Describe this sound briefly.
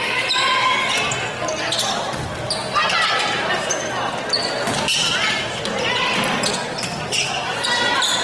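Volleyball rally in a gymnasium: the ball is struck several times among players' calls and spectators' voices, all echoing in the large hall.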